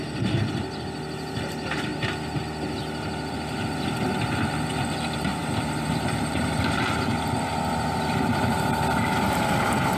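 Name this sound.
backhoe loader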